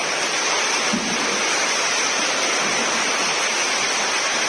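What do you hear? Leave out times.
Steady rushing splash of several swimmers doing front crawl in an indoor pool.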